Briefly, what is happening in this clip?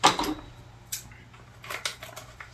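Crinkling and rustling of a plastic packet of model ballast being handled, with scattered small clicks.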